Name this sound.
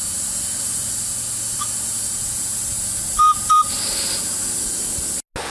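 model steam locomotive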